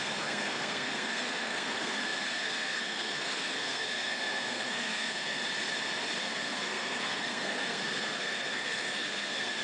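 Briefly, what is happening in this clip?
F-16 fighter jet engine running on the ground, a steady high whine over a rushing noise.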